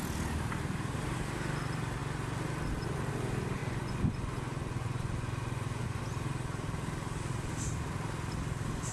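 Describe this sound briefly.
Motorcycle engine running steadily while riding at a constant pace, heard from the rider's seat, with road noise and surrounding traffic.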